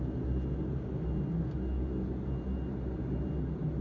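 Cabin noise of a Bombardier Q400 turboprop on the ground, most likely taxiing: a steady low drone from its Pratt & Whitney PW150A engines and propellers, with a faint thin high tone above it.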